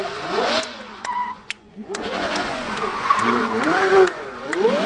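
Porsche Carrera GT's 5.7-litre naturally aspirated V10 revving up and down over and over in a smoky donut burnout, with the rushing noise of the spinning rear tyres. The engine note drops away briefly a little before two seconds in, then picks up again.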